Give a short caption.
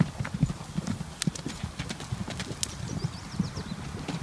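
Hoofbeats of a herd of horses loping and galloping over dirt and gravel.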